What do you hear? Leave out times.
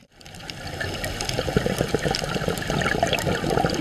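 Underwater sound of a scuba diver breathing.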